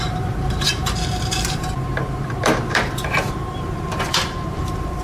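Power-supply cables and their plastic connectors being handled and plugged in inside a steel PC case: a few short clicks and knocks, the loudest about two and a half seconds in, over a steady background hum.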